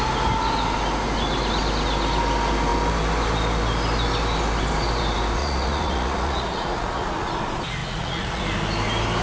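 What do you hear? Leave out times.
MAN TGS 35.510 truck's diesel engine running as it drives, a steady heavy drone with a deep low rumble.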